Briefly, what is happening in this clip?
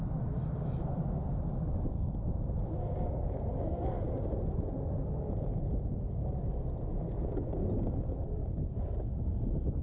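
Wind rumbling on the camera microphone, with the electric motor of an Axial SCX10 II RC rock crawler whining and changing pitch in several stretches as the throttle is worked.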